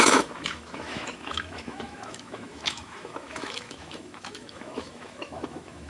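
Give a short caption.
Close-miked eating of spicy instant noodles and sausage: chewing, slurping and biting, with many short wet mouth smacks and a few louder slurps.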